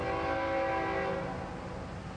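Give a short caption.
Diesel freight locomotive horn blowing a series of blasts over the rumble of the approaching locomotive.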